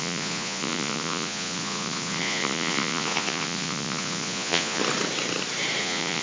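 Black-and-white domestic cat purring steadily and faintly while being stroked.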